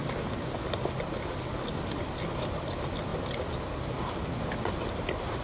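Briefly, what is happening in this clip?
Raccoon eating seed and corn off the ground: faint, irregular crunching clicks.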